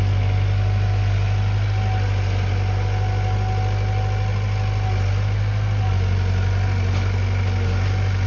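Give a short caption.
Excavator's diesel engine running loudly at a steady speed.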